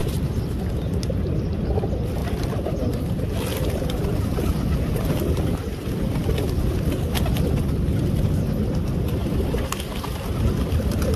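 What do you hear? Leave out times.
A large flock of feral rock pigeons cooing together in a continuous low murmur while feeding, with scattered sharp clicks and short flurries of wing flapping.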